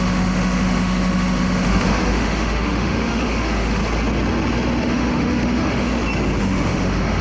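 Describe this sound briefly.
Heavy diesel engines of a self-loader truck and a tracked excavator running at a steady idle.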